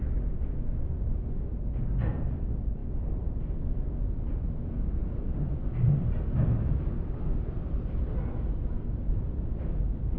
At the underearth pre room hall to the private chael and some seperated farewell rooms.
The sound of the carpeted silent ambience with the crackling accents of some electric lights and wooden doors. In the background some voices from the entrance.
This recording is part of the intermedia sound art exhibition project - sonic states
soundmap nrw - topographic field recordings, social ambiences and art places